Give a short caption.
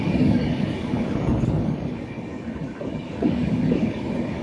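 Indian Railways LHB passenger coaches rolling past close by: a steady rumble with repeated knocks of the wheels on the rails.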